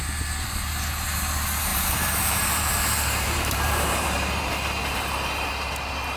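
JNR Class DE10 diesel-hydraulic locomotive and its old-type passenger coaches passing by: a deep engine and wheel rumble that swells to its loudest about halfway through, then fades as the train moves away. A level-crossing bell rings faintly behind it.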